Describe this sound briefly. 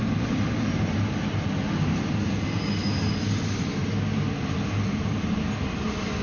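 Double-stack intermodal container cars of a CSX freight train rolling past, a steady rumble of steel wheels on rail that neither builds nor fades.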